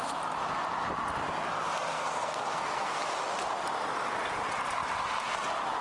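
Steady rushing noise of a bicycle being ridden on pavement, picked up by a camera mounted on the bike's frame: air and tyre noise with no break.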